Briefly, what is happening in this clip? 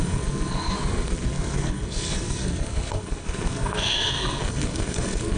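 Sniffing and breathing close to the microphone, three short noisy puffs, with two sharp clicks as small metal and plastic toy parts are handled.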